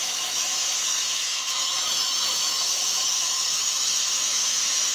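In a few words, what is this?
angle grinder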